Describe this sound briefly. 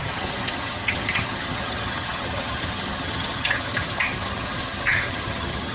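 Corn tortilla pieces frying in hot vegetable oil in a stainless steel saucepan: a steady bubbling sizzle.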